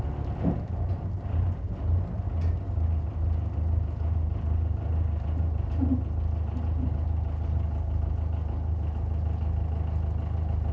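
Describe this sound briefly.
Achenseebahn rack steam locomotive standing in steam with a steady low rumble and a few knocks.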